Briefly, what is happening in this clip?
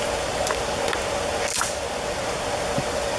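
Dry wood crackling and snapping at a small campfire: five sharp, brief clicks at uneven intervals.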